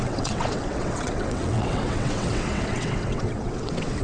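Water splashing and sloshing as hands lower a caught young ide into the water to release it, over a steady rush of water with wind rumbling on the microphone.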